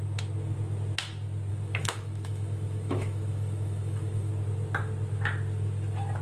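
Sesame oil heating in a clay pot: a few faint, scattered ticks and pops, one every second or so, over a steady low hum.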